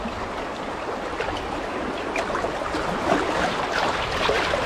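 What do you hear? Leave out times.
A few sharp knocks over quieter water.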